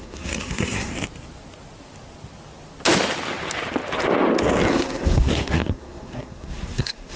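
A single 5.56 rifle shot from an AR-15 (Smith & Wesson M&P15) firing 55 grain full metal jacket, about three seconds in, its report echoing on for about two and a half seconds.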